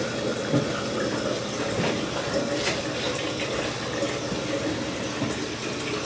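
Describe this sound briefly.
Water running steadily from a faucet into a concrete sink. Several sharp knocks from handling plastic containers and lab ware at the counter are heard over it.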